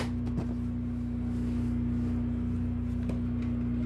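A few light clicks of a plastic DVD case being handled, the sharpest a little under half a second in, over a steady low hum.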